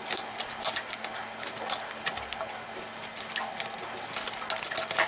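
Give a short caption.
Plastic clicks, taps and knocks of laptop case parts, keyboard and panels being handled and snapped back into place, scattered irregularly.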